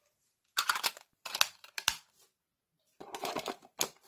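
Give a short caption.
GAN 3x3 speedcube being turned fast by hand: rapid runs of plastic clicking from the layers snapping round, in three long spells with short breaks between.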